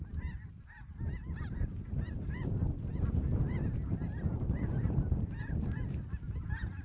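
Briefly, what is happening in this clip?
A large flock of snow geese calling overhead: a dense, continuous chorus of many overlapping high, yelping honks.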